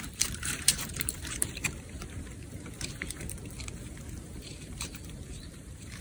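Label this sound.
dry leaves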